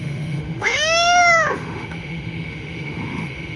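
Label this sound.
cat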